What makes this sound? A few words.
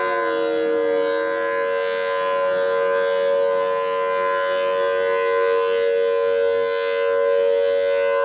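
siren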